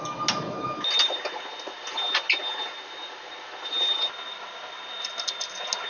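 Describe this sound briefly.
Light clicks and taps of metal and plastic as a diode laser module is seated and fastened on its carriage.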